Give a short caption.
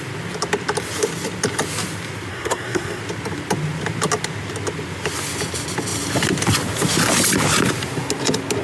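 Scattered clicks and rattles of small parts and a hand tool being handled at a Volkswagen Mk7's steering column while a replacement clock spring is fitted.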